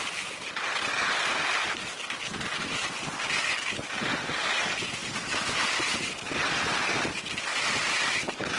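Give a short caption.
Skis scraping and hissing over packed snow through a run of linked turns.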